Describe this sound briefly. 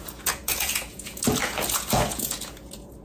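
Plastic wrapping being peeled and crinkled off a Mini Brands capsule ball by hand.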